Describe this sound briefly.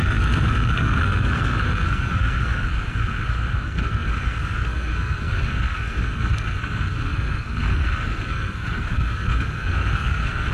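Motorcycle on the move at road speed: steady wind rush on the microphone over the engine's low drone.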